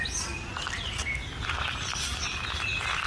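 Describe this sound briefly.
Outdoor forest ambience: scattered short chirps and a few sharp clicks over a steady low rumble.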